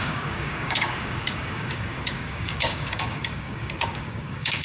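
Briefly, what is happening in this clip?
Metal hand tools clicking and clinking as a screwdriver and a small spanner work the mounting screws of a small cooling fan on a motor-controller board: irregular sharp ticks.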